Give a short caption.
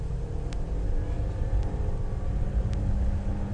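Car driving on a wet road in the rain, heard from inside the cabin: a steady low rumble of road and tyre noise with scattered light ticks.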